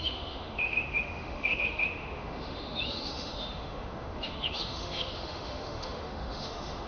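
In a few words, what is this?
birds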